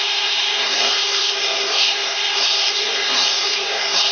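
Small hand-held rotary grinder running with a steady whine, its diamond bit grinding the exhaust port of a McCulloch Timber Bear chainsaw cylinder (soft aluminum with a chrome-plated bore). A scratchy grinding sound comes up about six times as the bit makes light in-and-out strokes.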